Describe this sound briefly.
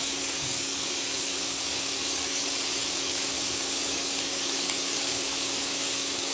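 Pork belly slices sizzling steadily in a hot pan, over a steady low hum.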